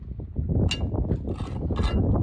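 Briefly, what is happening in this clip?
Clicks and knocks of bricklaying work.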